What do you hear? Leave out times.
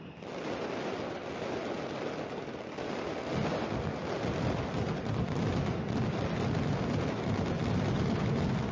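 Mascletà firecrackers (masclets) going off in a dense, unbroken barrage of rapid bangs.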